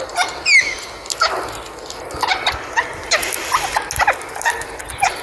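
Indian ringneck parakeets giving a string of short, soft squeaky chirps while husking sunflower seeds, with small clicks of beak on seed shell. The loudest is a sharp high squeak just under a second in.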